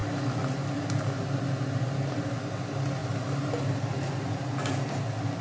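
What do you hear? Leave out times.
A steady low machine hum, with scattered light clicks and knocks as fried chicken pieces are added to a pan of simmering sauce and stirred with a wooden spatula.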